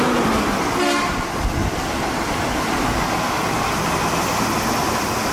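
Heavy trucks driving past close by, a steady wash of engine and tyre noise. About a second and a quarter in comes a brief pitched note.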